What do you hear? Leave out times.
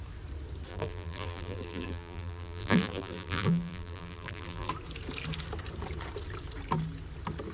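A plastic container being scrubbed and rinsed by hand in soapy water under a running hose: water trickling and splashing, with plastic rubbing, squeaking and knocking at irregular moments over a steady low hum.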